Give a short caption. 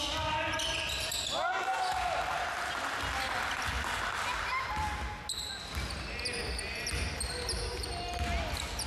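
Basketball game sounds in a large, echoing gym: a ball bouncing on the hardwood court with players' voices calling out.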